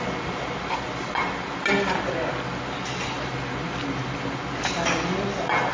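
Metal spoon clinking and scraping against a stainless-steel bowl while mixing rice, with a few sharp clinks, the loudest two about a second and a half and one and a half seconds in, and another near the end.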